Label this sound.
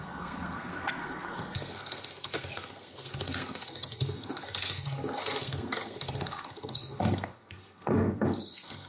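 meat grinder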